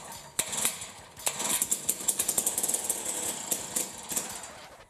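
Tecumseh two-stroke engine on a Jiffy ice auger running roughly with uneven firing, its first start after the carburetor diaphragm was cleaned and refitted, then dying away just before the end.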